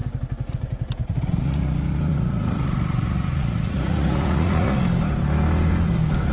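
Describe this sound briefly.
Yamaha R15 v3 motorcycle's single-cylinder 155 cc four-stroke engine heard from an on-board camera while riding. Its revs climb and drop back again and again.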